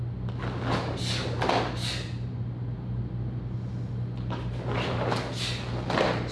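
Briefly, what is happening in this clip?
Karate gi sleeves and jacket snapping with fast punches and strikes, in quick groups of two or three swishes, over a steady low hum.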